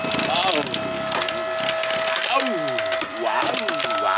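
Log being split by a hydraulic log splitter: the wood creaks in tones that bend up and down and cracks with sharp snaps as the fibres tear apart, over a steady hum.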